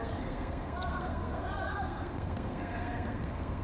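Football players shouting calls to each other on the pitch, with a few sharp thuds of the ball being kicked.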